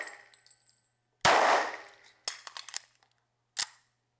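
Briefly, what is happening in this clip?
A shot timer's start beep.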